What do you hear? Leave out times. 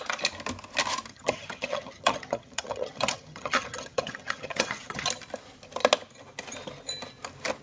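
Plastic wiring-harness connectors and cables being handled and fitted around a refrigerator control board in its plastic housing: irregular light clicks, taps and rattles of plastic.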